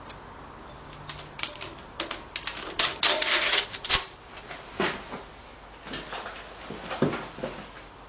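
Light metallic clicks, taps and clinks: a quick clattering run about one and a half to four and a half seconds in and a few more later, as a copper head gasket is fitted over the studs of a Lister D engine's cylinder and the cylinder head is lowered onto them.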